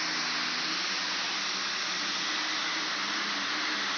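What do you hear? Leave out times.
Turbocharged super stock pulling tractor engine running flat out under load as the tractor pulls the sled, a loud, steady, hissing high-pitched din.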